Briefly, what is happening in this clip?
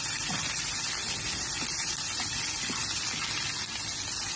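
Bell peppers and onion sizzling steadily in a hot non-stick frying pan as they are stir-fried, with scattered light knocks of a wooden spatula against the pan.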